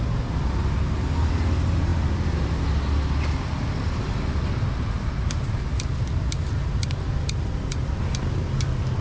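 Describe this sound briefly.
Street traffic with engines running, a steady low rumble throughout.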